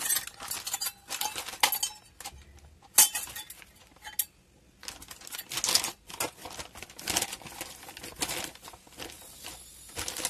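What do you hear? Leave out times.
Stainless steel cup and wire-mesh sieve clinking and knocking against each other and a plate as cocoa powder is tipped in for sifting. The knocks are irregular and sharp.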